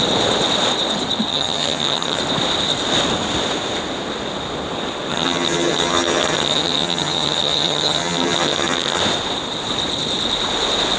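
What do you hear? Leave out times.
Choppy sea surging and washing against a rocky shore, with wind buffeting the microphone.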